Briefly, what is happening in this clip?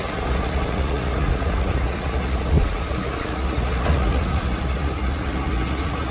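Ford F450's 6.4-litre Power Stroke V8 turbo diesel running steadily with the PTO engaged, driving the bucket truck's boom hydraulics. Irregular low rumbles swell over it a few times.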